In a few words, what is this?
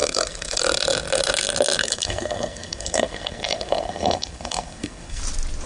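beer pouring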